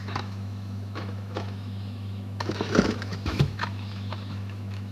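Carded Hot Wheels cars being pulled from the cardboard shipping case: a few light clicks, then a short burst of cardboard and blister-plastic rustling and clatter about three seconds in, over a steady low hum.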